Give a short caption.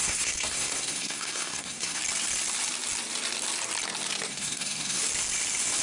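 Vacuum cleaner running at full suction.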